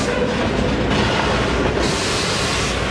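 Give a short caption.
Metre-gauge freight train of loaded wagons rolling past close by, wheels clattering over the rails.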